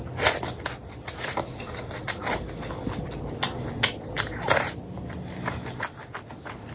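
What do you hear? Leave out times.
Close-miked eating: a person bites and chews paratha flatbread, with irregular wet mouth clicks and smacks over a steady low background hum.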